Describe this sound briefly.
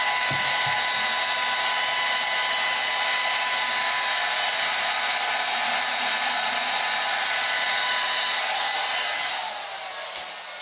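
Handheld hair dryer running steadily, a whine over the rush of air, drying a coat of paint on a craft piece.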